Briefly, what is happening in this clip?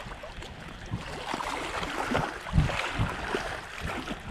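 Wind buffeting the microphone in uneven gusts, with small waves lapping and washing against the shore.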